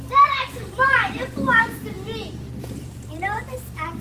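A child's voice yelling a short line at high pitch, followed by a little more child speech.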